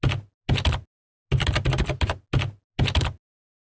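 Typing on a laptop keyboard: quick runs of key clicks in short bursts with brief pauses, stopping about three and a half seconds in.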